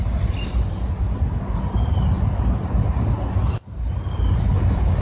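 Outdoor ambience: a steady low rumble with a few faint bird chirps over it. The sound drops out for an instant about four seconds in.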